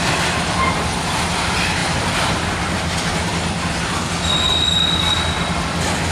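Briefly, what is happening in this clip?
Loaded freight cars of a slowly moving train rolling past, a steady rumble of steel wheels on rail.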